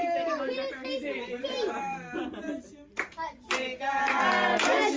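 A group of voices talking and laughing, with several sharp hand claps in the second half before the voices pick up loudly again.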